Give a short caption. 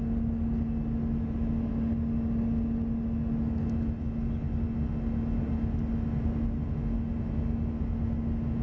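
Airbus A320's jet engines heard inside the cabin during the climb after takeoff: a steady drone with a strong, even hum over a low rumble.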